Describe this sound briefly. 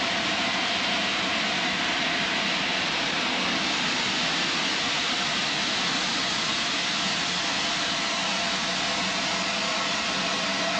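Steam locomotive Sir Nigel Gresley, an LNER A4 Pacific, standing and hissing steam in a loud, steady rush that swells and eases a few times, with no exhaust beat.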